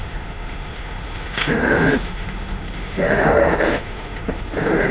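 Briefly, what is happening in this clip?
Month-old blue nose pit bull puppies growling while play-fighting: four short growls.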